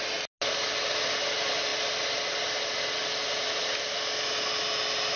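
A steady whooshing machine noise, like a fan or small motor running, with a faint steady hum in it; it cuts out for an instant about half a second in.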